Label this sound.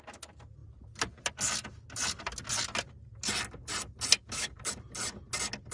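ratchet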